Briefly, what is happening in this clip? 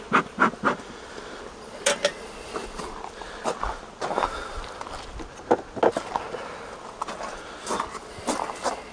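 Honeybees buzzing around an open hive.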